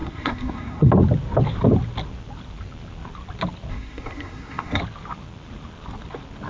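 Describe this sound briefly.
Irregular knocks and clunks on a small fishing boat at sea, over a low, uneven rumble of water and wind.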